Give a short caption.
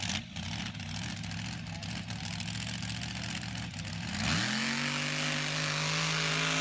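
Supercharged rail buggy's engine running at a deep, steady idle.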